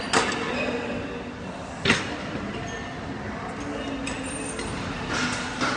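Sharp metallic clanks of gym weights, the two loudest about two seconds apart near the start and softer ones later, over the steady background noise of a busy gym.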